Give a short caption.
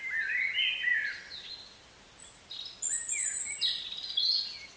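Songbirds singing and chirping in bursts of quick, varied notes, several calls overlapping, with short pauses between phrases over faint background hiss.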